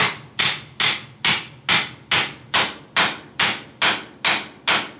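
Hand hammer striking red-hot steel flat bar clamped in a vise, a steady run of blows about two and a half a second, each with a short metallic ring, as the jaw of a pair of bolt jaw tongs is bent into shape.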